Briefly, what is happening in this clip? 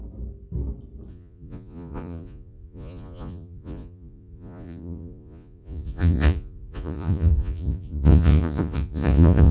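Water poured from a glass into a bathtub while a cat paws and splashes at the stream, giving irregular splashes and knocks.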